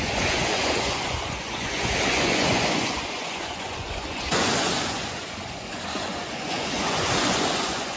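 Wind-driven lake waves breaking and washing onto a pebbly shore, swelling and easing every couple of seconds, with wind buffeting the microphone.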